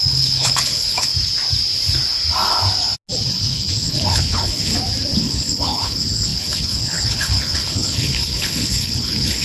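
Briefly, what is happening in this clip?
Steady high insect trill of crickets, over a low rumble on the microphone.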